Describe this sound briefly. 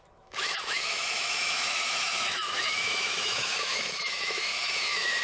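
Electric drill spinning a paddle mixer in a bucket of joint compound to mix water into it. A few short trigger bursts come first.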